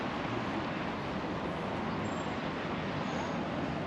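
Steady road traffic noise from cars driving around a cobblestone roundabout, tyres rumbling on the cobbles.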